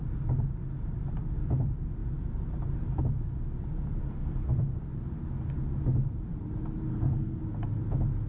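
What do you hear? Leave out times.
Inside a BMW cruising on the autobahn: a steady low drone of engine and tyre/road noise.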